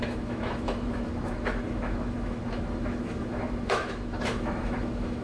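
A steady low hum under scattered light clicks and knocks of kitchen handling, with one sharp click about three and a half seconds in.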